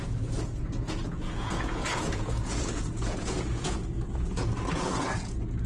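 Gravel crunching and shifting in irregular bursts, louder twice, as someone moves over a gravel crawl-space floor, with a steady low hum underneath.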